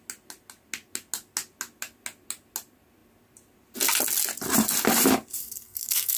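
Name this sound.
plastic packaging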